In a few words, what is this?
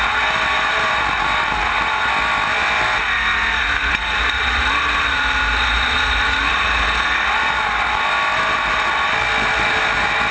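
race car engine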